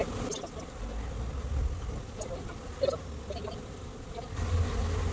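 Honeybees humming over an opened hive while a wooden frame is lifted out, with light clicks and rustles from the frame and gloves. A low rumble comes in about four and a half seconds in.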